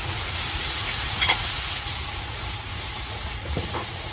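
Food sizzling in hot oil, a steady hiss that slowly fades, with a sharp click about one and a half seconds in and a soft knock near the end.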